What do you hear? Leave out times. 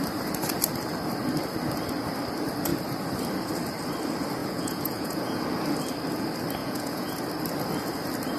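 A small campfire of dry twigs and lichen tinder catching, with faint scattered crackles over a steady, quiet outdoor hiss.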